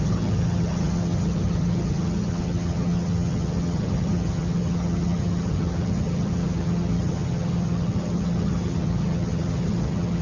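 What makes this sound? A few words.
spray gun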